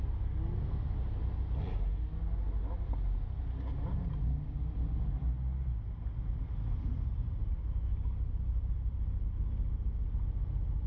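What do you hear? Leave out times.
Car engine idling with a deep, steady rumble, heard from inside the cabin.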